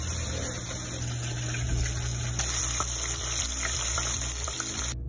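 Chicken nuggets deep-frying in a pan of hot oil: a steady, loud sizzle with a few light clicks, which cuts off suddenly about five seconds in.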